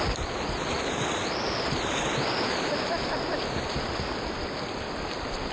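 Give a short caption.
Whitewater rushing and churning around a kayak's bow as it runs down a rapid.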